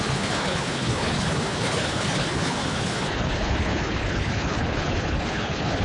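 Steady rush of ocean surf breaking and washing ashore, an even roar with no distinct events; it turns a little duller about three seconds in.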